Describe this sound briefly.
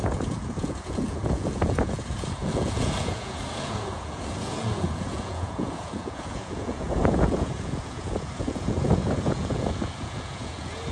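A 1979 Volkswagen Type 2 camper's air-cooled flat-four engine running as the van moves off slowly, with wind buffeting the microphone.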